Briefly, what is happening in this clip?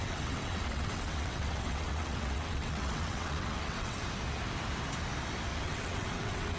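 Steady outdoor background noise: a low rumble that swells and falls, under an even hiss.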